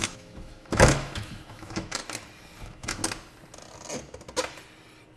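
Hard plastic knocks and clicks as a Tesla Model Y's front-trunk tub is worked loose and pulled free. There is one loud clunk about half a second in, then several lighter clicks and taps.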